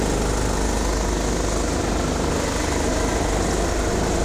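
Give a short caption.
Go-kart engine running continuously as the kart is driven around an indoor track, heard from the driver's seat, with the noise of the ride heavy in the low end.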